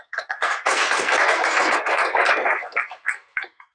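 Audience applauding in a hall. It starts with a few separate claps, swells to a dense patter and thins to scattered claps near the end.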